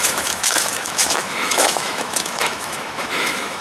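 Footsteps on a dirt trail strewn with dry leaves, about six uneven steps in the first two and a half seconds, then quieter.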